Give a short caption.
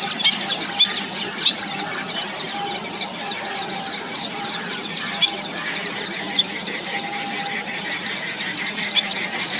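Outdoor wildlife chorus of high-pitched trilling calls.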